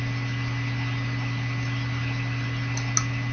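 Two quick computer mouse clicks near the end, over a steady low electrical hum.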